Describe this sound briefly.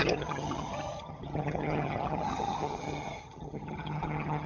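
Scuba breathing underwater.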